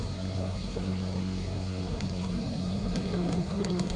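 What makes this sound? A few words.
car engine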